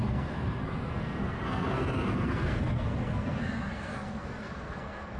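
Low vehicle rumble that builds to a peak about two seconds in and then fades away, as a vehicle passes by.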